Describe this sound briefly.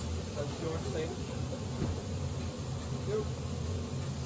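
Steak and vegetables sizzling on a teppanyaki hotplate, with occasional clicks and scrapes of a metal spatula on the griddle, over a steady low rumble.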